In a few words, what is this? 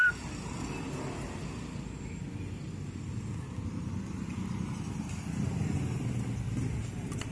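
whistle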